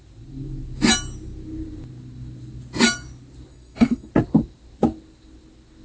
Some metal "shing" sounds, great for picking up swords or large knives. Created with a large, sharp chef's knife and a wooden cutting board. Recorded at close range in a relatively anechoic closet.
sword, sharpen, ring, steel, shing, sheath, draw, scrape, knife